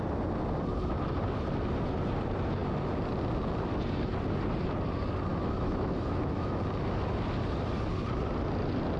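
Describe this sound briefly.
TVS Jupiter scooter on the move: steady wind rush on the microphone mixed with the scooter's engine and road noise.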